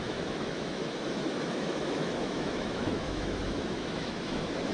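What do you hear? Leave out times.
Sea waves washing against a rocky shore in a steady surf, swelling louder several times as waves break, with wind buffeting the microphone.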